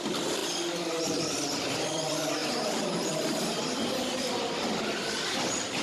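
Radio-controlled 2WD short course cars racing round an indoor track, their motors whining up and down with throttle as they lap.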